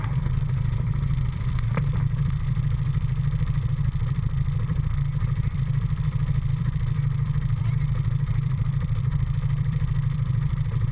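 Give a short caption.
ATV engine running steadily at low revs, an even low rumble that does not rise or fall.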